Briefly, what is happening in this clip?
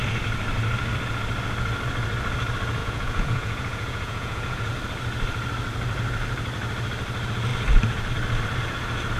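Husqvarna 701 Enduro's single-cylinder engine running at low, steady speed on a loose gravel track, with a few knocks along the way.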